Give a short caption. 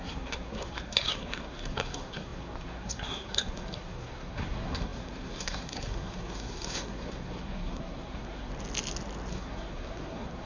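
A person chewing grilled mochi close to the microphone: irregular clicking mouth sounds and small crunches of the toasted crust, over a steady low hum.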